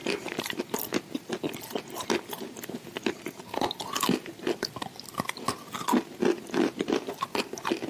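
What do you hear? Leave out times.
Close-up crunching and chewing of a dry, pressed clay 'cookie' on a lapel microphone.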